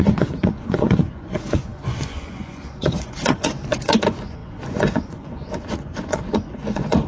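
Socket ratchet wrench clicking in short, irregular runs as it tightens a car seat belt's lower anchor bolt, with one sharper click about seven seconds in.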